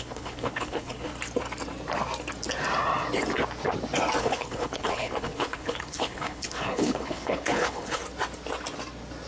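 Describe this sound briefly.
A person eating close to the microphone.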